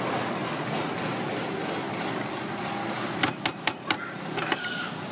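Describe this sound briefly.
Cleaver pressed flat onto peeled bananas in a plastic sheet to flatten them for fritters, knocking on a wooden chopping board.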